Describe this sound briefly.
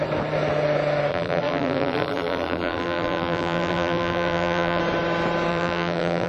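Kawasaki KH500's two-stroke three-cylinder engine running hard under way, its note stepping up and down in pitch several times as the revs change through the curves.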